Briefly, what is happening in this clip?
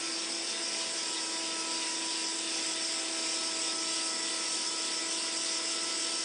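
A tiny Hoverbot toy drone's motors and propellers whirring steadily while it flies.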